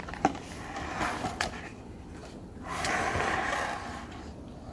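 A paper page of a picture book being turned: a few light ticks, then a soft paper rustle about three seconds in.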